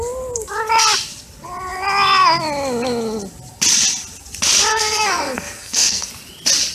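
Cats yowling and caterwauling while mating: about five drawn-out calls that rise and fall in pitch, one of them a long wail sliding downward. Several sharp clicks fall between the later calls, the loudest about three and a half seconds in.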